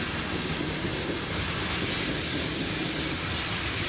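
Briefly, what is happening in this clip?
CSX freight train's cars, including covered hoppers, rolling past at close range, with steady wheel-on-rail noise.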